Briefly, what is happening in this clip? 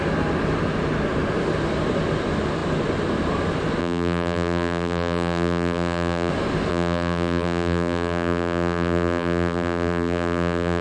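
MR-73 rubber-tyred metro train running at steady speed through a tunnel, heard from inside the car: a constant rumble with a steady hum in it and no change in pace.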